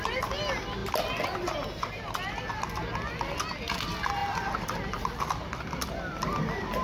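A horse's hooves clip-clopping on an asphalt street as it walks past: a run of sharp, irregular clicks, with people's voices around.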